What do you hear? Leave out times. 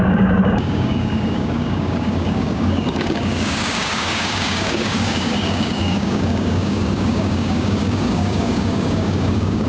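Sprint car V8 engines running at a steady, even speed, heard from onboard the cars. The sound switches abruptly several times.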